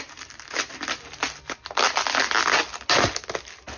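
Plastic poly mailer bag crinkling and rustling as it is handled and opened, in irregular crackles that are loudest about two seconds in and again just after three seconds.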